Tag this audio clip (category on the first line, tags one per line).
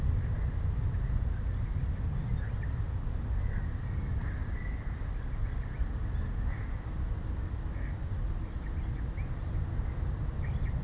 Soundscapes > Nature
meadow
alice-holt-forest
raspberry-pi
phenological-recording
soundscape
natural-soundscape
field-recording
nature